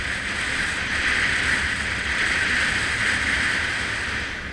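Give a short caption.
Wind buffeting the microphone of a camera on a moving road bicycle, over a low rumble of tyres on asphalt.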